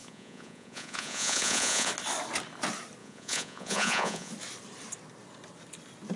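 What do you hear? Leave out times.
Sheets of paper sliding and rustling across a work table as they are fed under a mesh roller, with scattered knocks and taps from handling them: two longer rustles and about six sharp taps.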